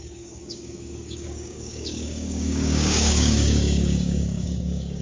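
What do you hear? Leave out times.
A motor vehicle drives past.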